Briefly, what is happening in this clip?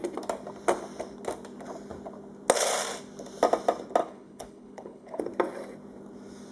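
Plastic Lego pieces clicking, tapping and knocking on a wooden surface as a hand-built Lego garbage truck is pushed about and its brick bins are handled.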